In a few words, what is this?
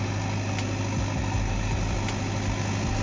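engine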